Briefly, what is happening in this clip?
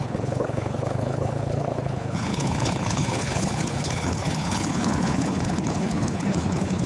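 A motorcycle engine running steadily under the rider.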